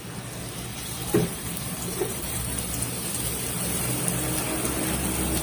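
Cooking oil heating in a stainless steel wok, a faint steady sizzle that grows slowly louder. There is a light tap about a second in, and a wooden spatula begins moving in the pan near the end.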